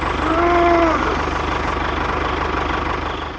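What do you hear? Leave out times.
Tractor engine running steadily.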